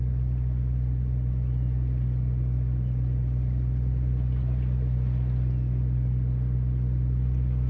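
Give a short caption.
Low, steady drone of an inbound fishing boat's diesel engine heard across the harbour water.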